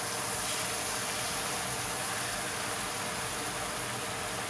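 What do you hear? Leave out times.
Meat frying in hot oil in a nonstick wok: a steady sizzle with scattered crackles.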